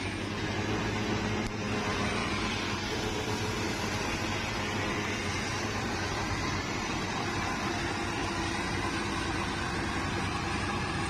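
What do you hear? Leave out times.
Rice combine harvester running in a ripe paddy crop, cutting and threshing as it goes, with a steady machine drone.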